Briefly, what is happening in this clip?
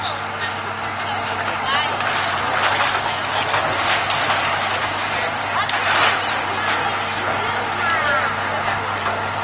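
Excavator demolishing a wooden house: timber cracking, splintering and crashing down in many sharp breaks, over the steady running of the machine's diesel engine.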